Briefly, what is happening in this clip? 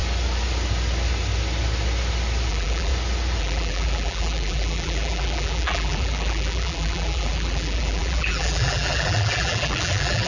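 Steady low hiss with a few light knocks.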